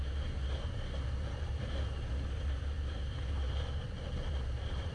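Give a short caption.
Sport motorcycle riding at a steady road speed: a Yamaha YZF-R3's parallel-twin engine running under heavy wind rumble on the bike-mounted microphone.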